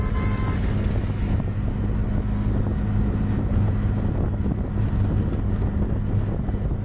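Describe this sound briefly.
Auto-rickshaw engine running steadily while the three-wheeler drives along, heard from inside the cab as a steady low hum mixed with road and wind noise.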